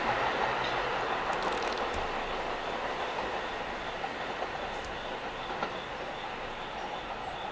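New York City subway train running on the rails with a clickety-clack, its noise growing gradually quieter.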